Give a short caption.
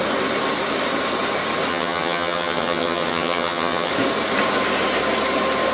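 Homemade PTO-driven hydraulic wood splitter running steadily under tractor power as the ram pushes hardwood rounds through the wedge.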